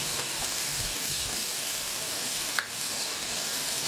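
Food frying in hot oil with a steady sizzle, and a single sharp knock about three seconds in.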